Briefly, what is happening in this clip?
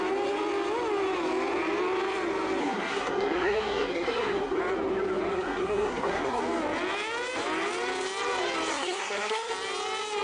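A pack of kartcross buggies racing together, their high-revving motorcycle-derived engines overlapping and rising and falling in pitch as the drivers accelerate, shift and lift through the corners.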